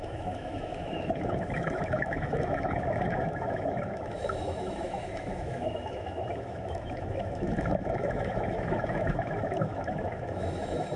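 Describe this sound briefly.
Underwater recording of a scuba diver's regulator breathing.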